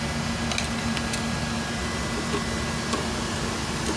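A few light clicks as the positive battery cable is worked into a screw terminal block, over a steady hum of running equipment.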